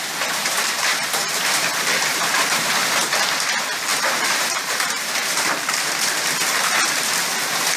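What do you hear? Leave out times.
Heavy rain pouring steadily in a thunderstorm.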